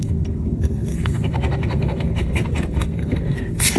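Scratch-off lottery ticket being scratched, a rapid run of short scrapes as the coating is rubbed off one number spot.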